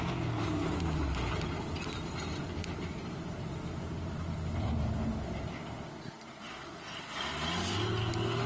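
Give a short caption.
Jeep YJ's engine revving hard under load on a steep climb, in four long surges whose pitch rises and falls, with quieter lulls between them.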